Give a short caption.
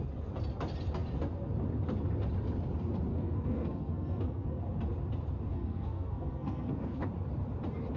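Narrow-gauge passenger carriage of the Talyllyn Railway running along the line, heard from on board: a steady low rumble of wheels on rail with repeated clicks over the rail joints.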